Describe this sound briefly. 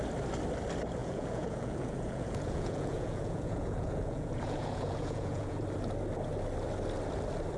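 Sea waves washing and splashing against the concrete tetrapods of a breakwater, a steady wash of surf.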